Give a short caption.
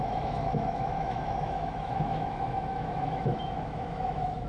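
A Kawasaki–CRRC Qingdao Sifang C151A MRT train running at speed, heard from inside the carriage: a steady rumble of wheels on rail with a constant whine.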